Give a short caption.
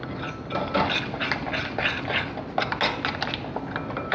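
Egg being beaten into a thick cornflour and rice-flour batter in a glass bowl.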